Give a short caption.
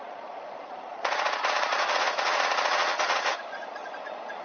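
Rapid machine-gun fire.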